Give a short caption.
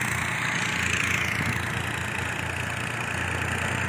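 Diesel farm tractors running under load while pulling rear blades that level sand, a Massey Ferguson 385 among them.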